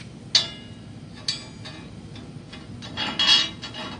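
A steel threaded stud clinking against a plasma-cut steel plate as it is set into a hole, with a sharp ringing clink about half a second in, another about one and a half seconds in, and a louder cluster of metal clinks and rattle a little after three seconds in.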